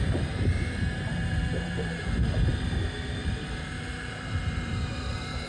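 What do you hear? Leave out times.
Electric fishing reel motor winding in line against a hooked fish: a whine that dips and rises in pitch as the load changes, over a low rumble.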